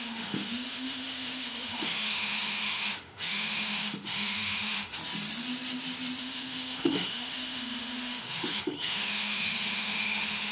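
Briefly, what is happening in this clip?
Small electric gear motors of a toy-sized robot car whining as it drives and turns.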